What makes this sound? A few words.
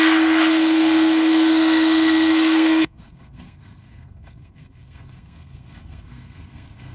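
vacuum cleaner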